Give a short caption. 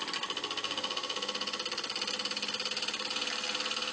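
Bing toy steam engine from about 1895, a vertical boiler driving an oscillating cylinder and flywheel, running at speed with a rapid, steady ticking chuff.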